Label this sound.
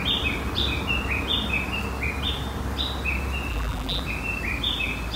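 bird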